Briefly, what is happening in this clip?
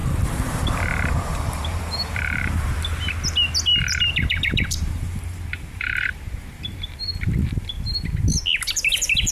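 Several songbirds chirping and giving fast trills.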